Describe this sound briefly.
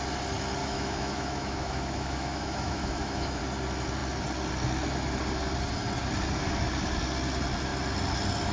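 Kubota M6040SU tractor's four-cylinder diesel engine running steadily as it pulls a cultivator through paddy mud, heard from a distance and growing slowly louder as the tractor comes closer.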